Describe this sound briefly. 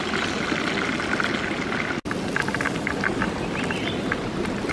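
Chicken wings sizzling in a pan over a wood fire, a dense steady hiss.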